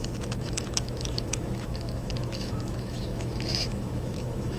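Light, irregular metal clicks and ticks as an auger bit is handled and fitted into the chuck of a hand brace, busiest in the first second and a half with a few more near the end.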